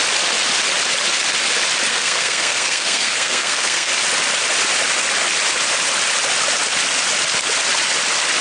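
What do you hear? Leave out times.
Small waterfall splashing steadily down rock: thin streams of falling water make an even, hissing splash with little low rumble.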